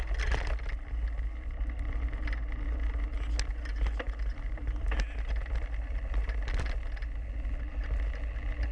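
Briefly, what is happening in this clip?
Wind and road noise on a handlebar-mounted GoPro riding fast over a dirt trail: a steady heavy rumble, with scattered sharp clicks and rattles from the bike.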